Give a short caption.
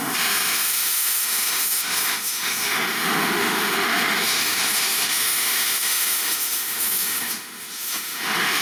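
Oxy-fuel cutting torch hissing as it burns into thick Hardox steel plate. The hiss grows steadily louder.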